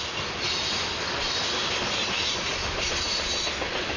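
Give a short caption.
A train passing at close range on the mainline: a steady rumble of steel wheels on the rails with clickety-clack over the rail joints.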